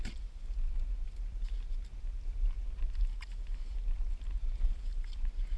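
Gloved hands scraping and digging in wet sand and pebbles down a clam hole, a few short gritty scrapes, the sharpest about a third of half a second in, over a steady low rumble on the microphone.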